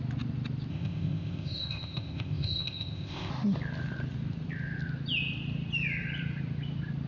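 Wild bird calling: short whistled notes that slide downward, repeated every second or so, some higher and some lower, over a steady low hum and faint clicks. A brief low sound is heard about three seconds in.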